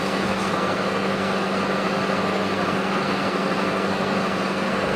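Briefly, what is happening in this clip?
John Deere diesel tractor engine running steadily.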